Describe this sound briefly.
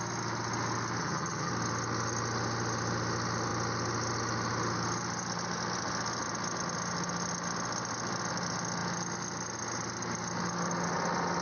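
Caterpillar 3304 DI, a four-cylinder direct-injection diesel, running steadily on a generator set.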